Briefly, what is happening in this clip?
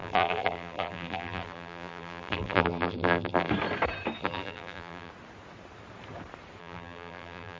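A few sharp knocks.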